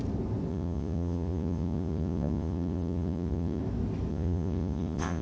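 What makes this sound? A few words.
room hum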